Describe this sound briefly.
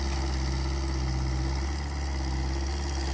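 Diesel engine of a hydraulic excavator stuck in mud, running loudly under load, with its speed sagging and picking up again as the machine works to drag itself free.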